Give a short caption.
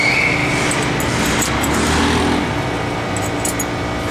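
Steady background hum.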